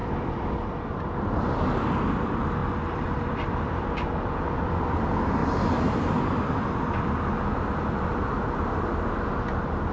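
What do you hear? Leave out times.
Car carrier's diesel tractor running with its hydraulic deck system: a steady mechanical hum with a steady whine, and a few brief metallic noises from the ramps.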